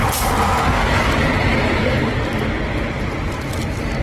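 City street traffic noise: a steady low rumble, a little louder in the first second and a half.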